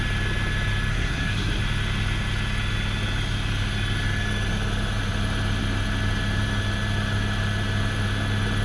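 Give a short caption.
Helicopter in flight, heard from inside the cabin: a steady low rotor and engine drone with a thin, steady high whine over it.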